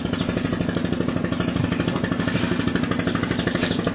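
A fishing boat's inboard engine running steadily, with a rapid, even chugging and a low hum.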